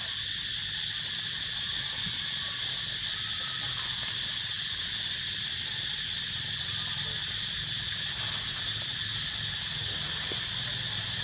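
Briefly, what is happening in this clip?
Steady, unbroken chorus of insects buzzing in the trees, with a low rumble underneath.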